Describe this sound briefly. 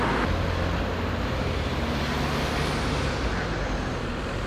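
Road traffic noise on a dual carriageway.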